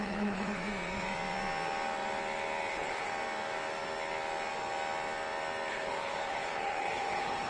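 A Japanese honey bee colony humming steadily: the massed wing buzz of bees clustered over exposed comb.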